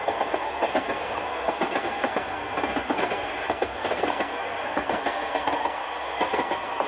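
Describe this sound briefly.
JR Kyushu KiHa diesel railcar running along the line, its wheels clattering over the rail joints in a quick, uneven run of clicks.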